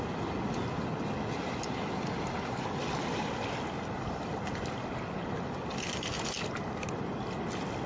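Steady rush of wind on the microphone and surf washing over a shallow reef flat, with a short burst of clicks and clatter about five and a half seconds in.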